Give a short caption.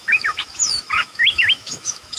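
Bulbuls calling: a dense, unbroken stream of short chirps and quick whistled notes, with several birds overlapping.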